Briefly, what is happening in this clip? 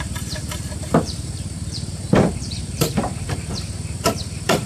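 A hand tool striking wood: an irregular series of sharp knocks, about thirty blows.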